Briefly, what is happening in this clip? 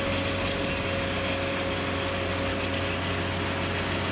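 Mighty Gladiator M12 swingblade circular sawmill sawing a deep 12-inch cut through a log, its engine running steadily under the blade noise.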